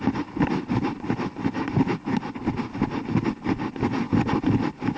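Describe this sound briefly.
Continuous rumbling wind and jostling noise on the microphone of an action camera carried by a running person, with constant irregular thuds and no letup.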